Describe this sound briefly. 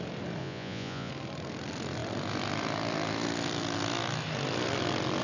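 Several 110cc automatic-clutch youth dirt bikes racing, their small engines revving up and down as they accelerate and back off.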